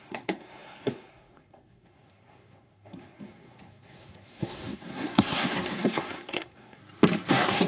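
Cardboard packaging being handled: a few light knocks, then from about halfway loud crackling and crumpling, most intense near the end.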